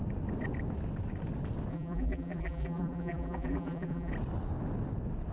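Mountain bike descending a dirt trail at speed: steady wind buffeting on the camera microphone over the rumble of tyres on dirt, with scattered light clicks and rattles from the bike.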